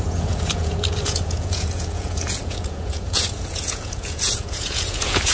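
Dry pine needles and leaf litter rustling, with a scatter of small crackles, as a hand picks black trumpet mushrooms from the forest floor.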